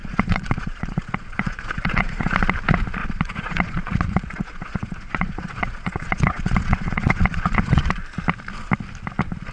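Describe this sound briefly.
Mountain bike riding down a rocky trail: a continuous, irregular clatter and rattle of tyres, frame and components over loose stones, over a low rumble of vibration, heard from a camera mounted on the rider.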